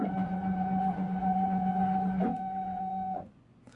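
Stepper motors of a home-built, 3D-printed CNC router whining at a steady pitch as the machine is jogged. The pitch glides briefly as moves start and change, and the whine cuts off about three and a half seconds in.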